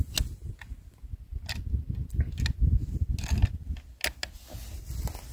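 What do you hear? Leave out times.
Scattered light clicks from a Savage Axis .308 bolt-action rifle being loaded and readied to fire, over an uneven low rumble. No shot is fired.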